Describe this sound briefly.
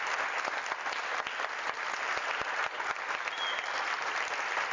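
Concert audience applauding, steady and unbroken.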